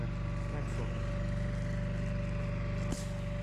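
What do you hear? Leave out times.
Tractor diesel engine idling steadily.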